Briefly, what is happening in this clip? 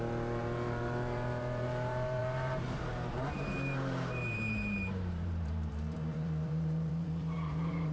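BMW track car's engine heard from inside the cabin during a hot lap: held at high revs.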